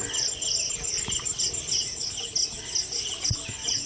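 Insects chirping in a regular pulse, about three a second, over a steady high whine. There is a single sharp low thump about three seconds in.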